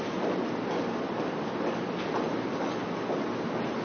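Steady room noise, a constant even hiss and rumble, with a few faint clicks, likely from papers being handled.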